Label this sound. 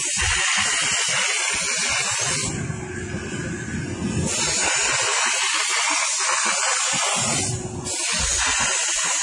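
steam cleaner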